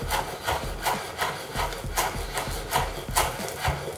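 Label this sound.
food preparation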